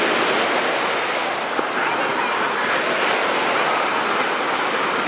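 Small waves breaking and washing up a sandy beach: a loud, steady rush of surf.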